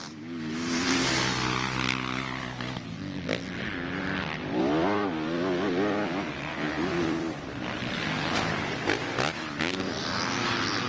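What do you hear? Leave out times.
Several motocross bikes' engines revving hard and backing off over and over, their overlapping pitches rising and falling with throttle and gear changes.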